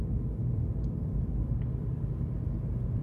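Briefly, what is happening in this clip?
Steady low rumble of a vehicle driving on a snow-covered road, heard from inside the cabin: engine and tyre noise with no distinct events.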